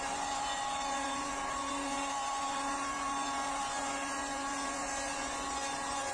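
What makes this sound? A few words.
heat gun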